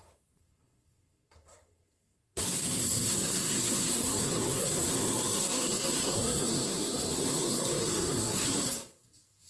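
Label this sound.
blowtorch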